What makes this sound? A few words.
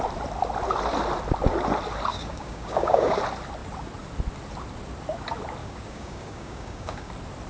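water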